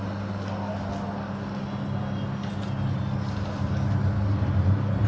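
Interior running sound of an MTR Mid-Life Refurbished (Metro-Cammell) electric train car: a steady low hum from its nose-suspended traction motors under rolling noise, growing louder over the last couple of seconds.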